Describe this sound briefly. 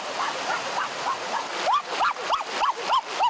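Rushing water of a rocky mountain stream's rapids.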